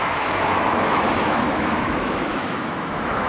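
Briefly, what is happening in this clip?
Steady rushing outdoor noise that swells and eases.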